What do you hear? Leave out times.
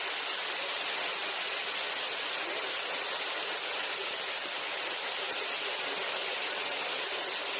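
Yakisoba noodles and vegetables sizzling loudly on a thick iron teppan griddle, a steady hiss with no letup.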